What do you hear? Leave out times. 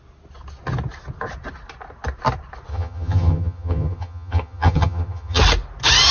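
Power screwdriver driving Phillips screws into a plastic console piece.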